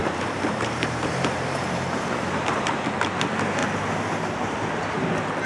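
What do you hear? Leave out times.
Cars and a pickup truck passing over the grade crossing.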